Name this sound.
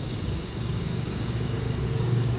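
brazing torch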